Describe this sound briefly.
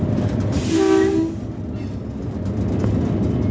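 Locomotive running along the track with a steady heavy rumble.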